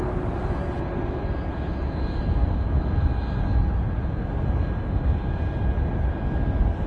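Thai Airways Airbus A380-800 with its four Rolls-Royce Trent 900 jet engines, rolling out along the runway after landing. The engines give a steady deep rumble with a faint high whine over it.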